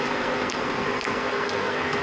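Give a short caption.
Java macaque eating with her fingers: scattered small, irregular wet clicks of lip smacking and chewing, over a steady background hum.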